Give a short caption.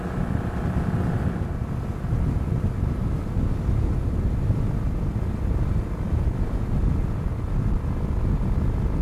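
Kawasaki W650 parallel-twin motorcycle engine running at highway cruising speed, heard from the rider's seat, with heavy wind rush on the microphone.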